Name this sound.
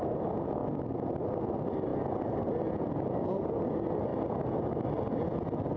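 motorcycle engines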